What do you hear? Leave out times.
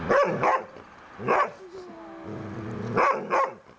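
Dogs at play: about six short, sharp barks, two in quick pairs, with stretches of low, steady growling between them.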